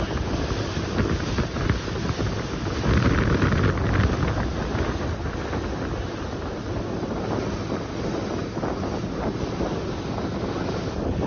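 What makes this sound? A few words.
wind and water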